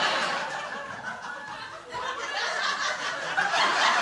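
Theater audience laughing; the laughter fades about two seconds in, then swells again.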